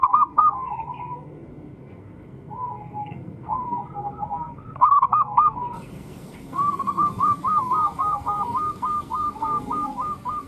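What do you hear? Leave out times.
Several zebra doves (perkutut) calling: short loud cooing notes, warbling phrases and long quick rolling trills held at one pitch, with some calls overlapping.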